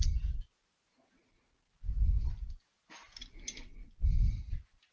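Light clicks and taps of small metal parts as a black metal bracket, small screws and a screwdriver are handled and fitted together. Three low, muffled thuds come in between, the loudest sounds.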